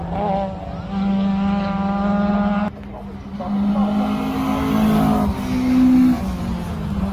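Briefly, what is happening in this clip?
Rally cars racing past on a wet tarmac stage.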